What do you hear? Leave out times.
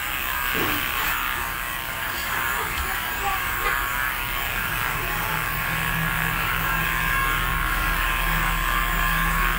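Electric hair clippers running with a steady buzz while shaving a head down to stubble.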